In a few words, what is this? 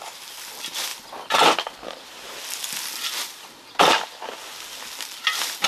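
impacts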